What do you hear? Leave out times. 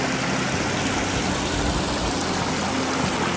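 Shallow rocky creek flowing over a riffle: a steady rushing babble of water.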